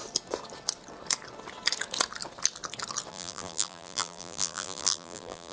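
Close-miked mouth sounds of eating spicy sea snails: chewing with many sharp wet clicks and smacks, loudest right at the start.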